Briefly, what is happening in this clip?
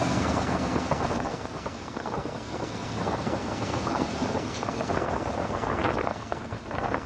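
Off-road vehicle driving along a gravel dirt road: a steady engine hum under continuous tyre and gravel noise, with uneven rumbling and buffeting throughout.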